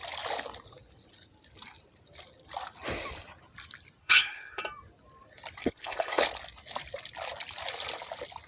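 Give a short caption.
Water splashing, sloshing and dripping in a metal pot as a wet hen is worked by hand and its feathers plucked, in irregular bouts. A single sharp clink with a brief ring.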